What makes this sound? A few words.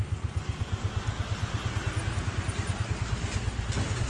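motorcycle engine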